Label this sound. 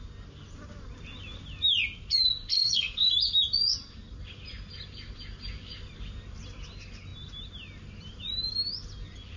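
bird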